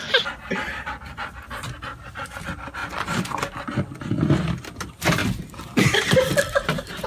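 A chocolate Labrador panting with its mouth held open around a long stick.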